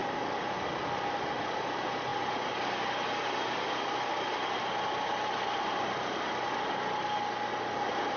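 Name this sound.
engine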